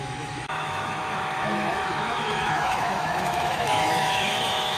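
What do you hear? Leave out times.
Model train with a BNSF diesel locomotive running over a layout bridge.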